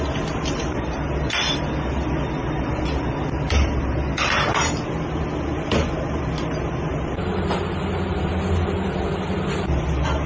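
Butchering knife and slabs of tuna knocking against the work table while a whole tuna is cut up: a few sharp clanks, one about one and a half seconds in, a quick cluster around three and a half to four and a half seconds in and one more about five and a half seconds in, over a steady low hum.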